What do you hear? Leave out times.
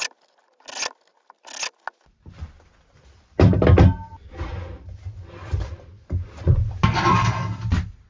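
Workshop handling sounds: a string of knocks and clunks of a wooden blank and metal lathe fittings, with short bursts from a cordless drill driving screws through a steel faceplate into the wood.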